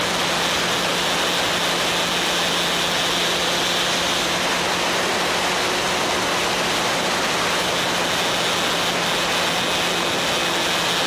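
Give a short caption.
Onboard sound of a radio-controlled model plane in flight: a steady rush of air over the camera with a steady motor and propeller hum.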